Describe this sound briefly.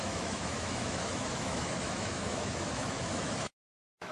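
Torrential rain and rushing floodwater, a steady, even hiss of water. First floodwater pours down escalators into a metro station.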